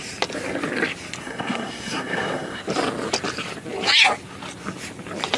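English bulldog puppies tussling over a toy, with low snuffling sounds and one short, high-pitched yelp about three and a half seconds in.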